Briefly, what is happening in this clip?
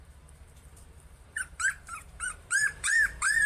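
A young puppy crying.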